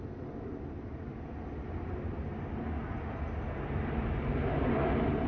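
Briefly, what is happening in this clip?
Virgin Atlantic Airbus A330 jet airliner climbing out after takeoff, its engines at takeoff power.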